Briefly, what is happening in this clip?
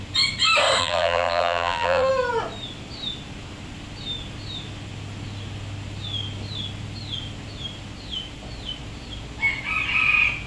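A rooster crowing.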